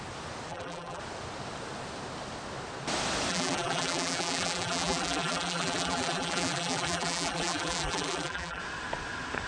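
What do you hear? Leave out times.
Rushing water of a rocky mountain stream and waterfall, a steady hiss of water over stone.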